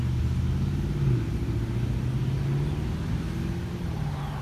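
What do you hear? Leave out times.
A motor vehicle's engine running and accelerating.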